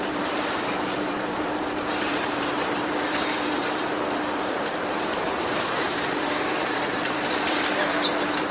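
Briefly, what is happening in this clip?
Large metal lathe taking a cut on a big steel workpiece: a steady machine hum under the hiss of the cutting tool, with scattered sharp ticks and crackles from the breaking chips.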